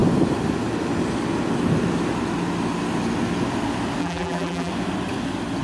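Ford 6.2-litre V8 gasoline engine of a 2015 F250 Super Duty pickup running at a steady idle, a low even rumble with no revving.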